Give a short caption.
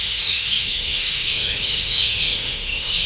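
A colony of budgerigars chattering all together: a dense, unbroken mass of high chirps from many birds at once.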